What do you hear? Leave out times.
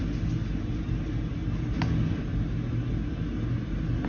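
Steady low hum of the kitchen.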